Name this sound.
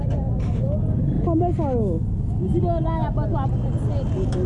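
market ambience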